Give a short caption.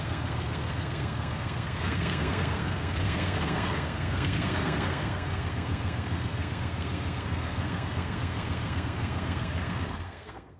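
1983 Ford F-150's carbureted engine idling.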